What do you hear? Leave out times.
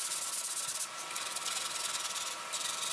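Hand sanding.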